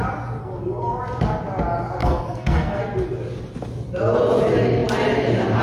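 Voices speaking in a church, broken by several sharp knocks. From about four seconds in, many voices speak together at once.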